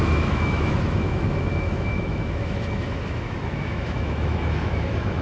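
Large mining haul truck driving past, its engine rumble and tyre noise loudest at the start and slowly fading as it moves away. A thin, steady high whine runs along with it.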